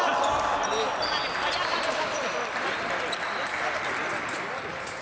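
Busy sports-hall noise: shoes squeaking on the wooden floor and overlapping voices. It is loudest just after the touch and eases off over the next few seconds.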